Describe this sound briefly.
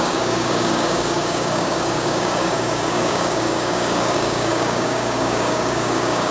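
Wood-Mizer LT40 portable bandsaw mill running steadily while sawing a log into slabs.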